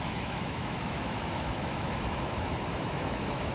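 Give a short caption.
Deschutes River whitewater rushing steadily over rapids.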